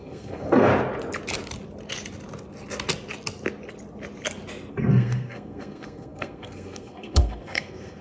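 Close-up chewing of a mouthful of flatbread sandwich with lettuce and peppers, mouth closed: a steady run of small wet clicks and smacks. A short, loud rush of breath-like noise comes about half a second in, a brief low hum a little after the middle, and a low thump near the end.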